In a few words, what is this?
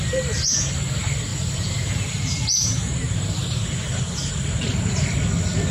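bird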